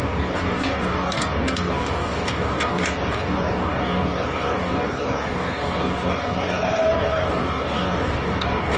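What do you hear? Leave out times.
Small engine on a tank trailer's transfer pump running steadily, with a tractor engine idling underneath.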